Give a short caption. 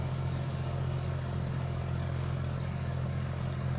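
John Deere 5105 tractor's three-cylinder diesel engine running steadily under load as it pulls a disc harrow through soil.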